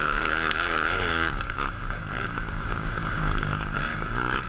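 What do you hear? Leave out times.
Honda CRF450 single-cylinder four-stroke engine of a grass kart at race pace, heard onboard, its revs rising and falling continually through the corners.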